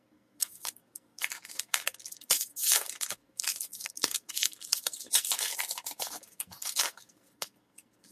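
A trading card pack's wrapper being torn open and crinkled by hand: a dense run of crackling, ripping noises starting about half a second in and lasting about six seconds.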